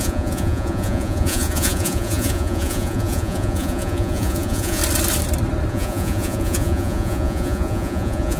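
Steady low rumble of a car's idling engine heard inside the cabin. Brief crinkles of a paper food wrapper being handled come and go over it, the longest about four and a half seconds in.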